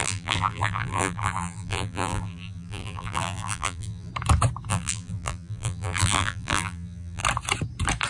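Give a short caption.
Scissors snipping around glossy foil stickers: irregular crisp snips and clicks, with rustling and crinkling of the sticker sheets between cuts.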